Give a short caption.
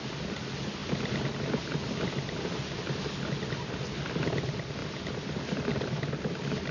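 Steady rumble of a bicycle riding along a gravel path: tyres rolling over the loose surface, with wind buffeting a handlebar-mounted microphone.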